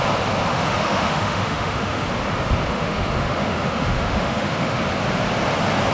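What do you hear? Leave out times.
Steady rush of breaking ocean surf.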